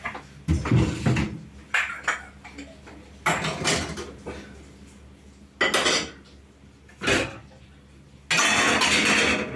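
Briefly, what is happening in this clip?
Dishes and cutlery clattering and clinking in irregular bursts as they are handled and stacked into a kitchen cupboard.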